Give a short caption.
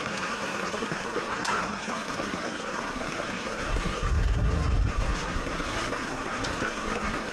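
Steady rush of flowing stream water.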